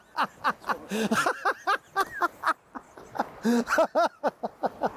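A man laughing hard: a string of short voiced bursts of laughter, with a brief lull about halfway through.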